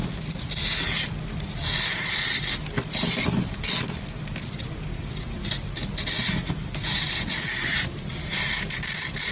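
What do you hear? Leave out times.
Knife blade scraping and shaving dry, crumbly soap in many short, irregular strokes, with the crunch of the soap crumbling and flaking off.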